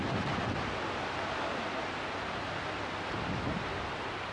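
Sea surf washing onto a sandy beach, a steady rushing noise.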